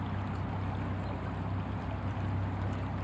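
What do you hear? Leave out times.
Shallow creek water running steadily past, an even rushing hiss.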